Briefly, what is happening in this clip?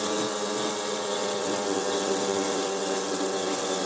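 Motorcycle engine running at steady revs under way, with wind rush.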